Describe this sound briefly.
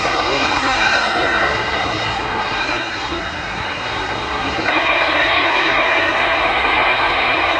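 Airbus A300-600ST Beluga's GE CF6-80C2 turbofans running in reverse thrust on the landing roll on a wet runway: a steady jet noise with whining tones that slowly fall in pitch.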